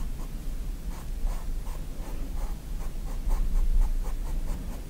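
Paintbrush bristles scratching across a stretched canvas in quick, short dabbing strokes, about three or four a second, as an angle brush lays watered-down acrylic glaze.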